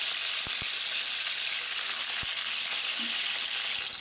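Salmon fillets frying in well-heated oil in a frying pan: a steady sizzle, with a few sharp pops in the first half.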